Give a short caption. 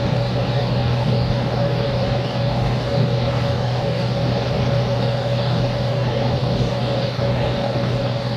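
Steady hum inside the passenger cabin of a JR East 205 series electric train.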